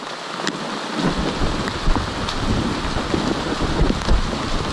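Steady hiss of rain falling on the forest foliage, with a few sharp ticks of drops. From about a second in, irregular low thumps on the microphone come in under the hiss.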